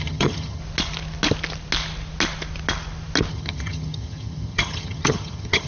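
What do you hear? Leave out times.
Hatchet chopping into a short log on a stump to split it: dozens of sharp wooden knocks at uneven intervals, some with a brief ring.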